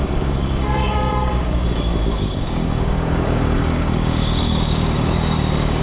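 Kawasaki Ninja ZX-6R's inline-four engine running steadily at low speed in city traffic. A vehicle horn honks briefly about a second in, and a higher-pitched horn toots around the middle.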